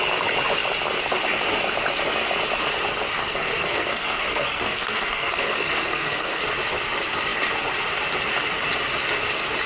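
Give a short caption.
Mangalore bun dough deep-frying in hot oil in a kadai: a steady sizzle with dense crackling as the oil bubbles around it.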